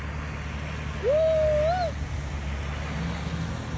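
Several 4x4 engines running steadily under load, a continuous low drone, as they tow a flood-wrecked pickup out of deep mud on tow ropes. About a second in, one person gives a single drawn-out shout, rising and then falling.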